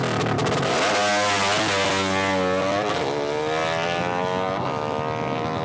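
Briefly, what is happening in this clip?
Drag-racing underbone motorcycle engines running loud and steady.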